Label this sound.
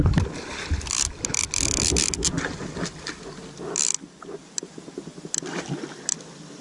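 fishing reel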